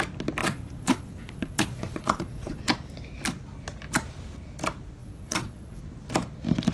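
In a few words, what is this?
slime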